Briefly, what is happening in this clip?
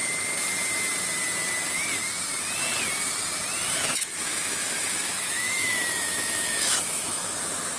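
Sebo K1 Komfort cylinder vacuum cleaner running, which sounds fine to the owner: a steady motor noise with a whine whose pitch rises and falls as the power dial on top is turned, broken by a few sharp clicks.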